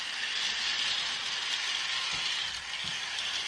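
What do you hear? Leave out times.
G scale model handcar's small electric motor and gears whirring steadily as it runs along the track, with a few faint clicks.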